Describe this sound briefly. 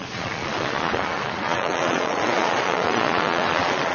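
Ocean surf washing onto a beach.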